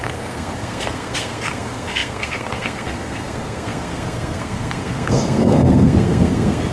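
Thunder rumbling low: it swells about five seconds in, peaks, and fades away over roughly two seconds. Faint short high chirps sound on and off around it.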